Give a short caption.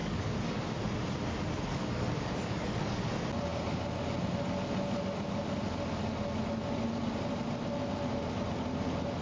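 Machinery aboard the Silver Spade, a Bucyrus-Erie 1950-B electric stripping shovel, running as its deck and machinery turn: a loud, steady mechanical drone.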